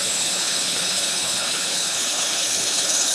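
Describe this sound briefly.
Small scratching and tapping sounds of marking out a wooden block with a steel rule and scribe.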